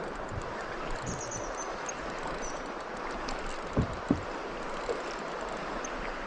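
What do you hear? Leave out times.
Steady rush of flowing river water.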